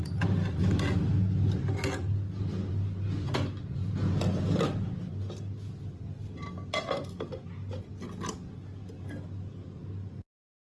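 Nonstick frying pan, plate and glass pan lid knocking and clinking against each other over a steady low hum. The loudest two knocks come about seven seconds in, and the sound cuts off suddenly near the end.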